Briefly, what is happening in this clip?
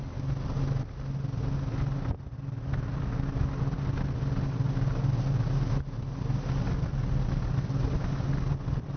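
Steady low hum of a fishing boat's diesel engine.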